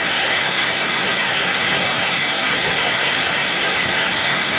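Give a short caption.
Steady mechanical hum with an even hiss and a few faint steady tones, heard through a camera submerged in an aquarium: the drone of the tank's running pump.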